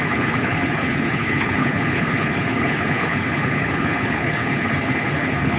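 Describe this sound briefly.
Steady roar of a commercial wok range's gas burner, with oil frying and bubbling in the large wok.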